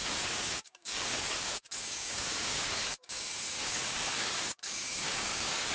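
Milwaukee circular saw with a 60-tooth fine blade cutting through melamine board, a steady loud rush of noise. It comes in about five stretches of a second or so, each breaking off abruptly.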